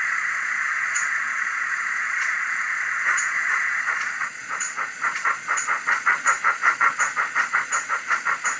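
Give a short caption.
Sound decoder of a Bachmann GWR 94XX pannier tank model playing steam locomotive sounds through its small onboard speaker.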